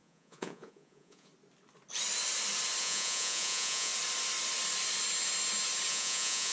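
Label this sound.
vacuum cleaner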